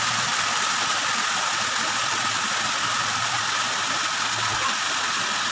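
Water rushing steadily over a stepped concrete weir in an even, unbroken noise, with a faint steady hum beneath it.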